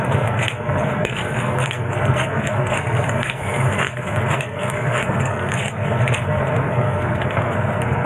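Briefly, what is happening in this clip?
Vegetables frying in a hot frying pan, a steady crackling sizzle with many small pops.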